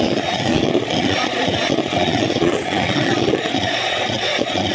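Electric hand mixer running steadily, its beaters whipping cream in a stainless steel bowl.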